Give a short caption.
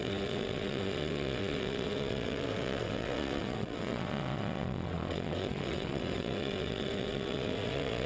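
Racing go-kart engine running hard, heard close up. Its pitch drops as the throttle comes off for each turn.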